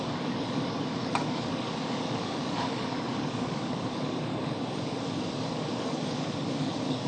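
Steady rushing drone of machinery or moving air, even throughout, with one sharp click about a second in.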